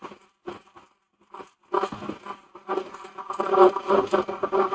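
Hand-held immersion (stick) blender blending banana and millet custard in a glass. It runs in several short pulses, then runs continuously from about two seconds in, its buzz rising and falling as it churns the thick mixture.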